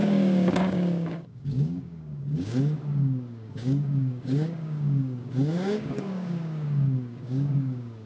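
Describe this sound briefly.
Volvo 850 five-cylinder engines revved repeatedly while parked, heard at the tailpipe.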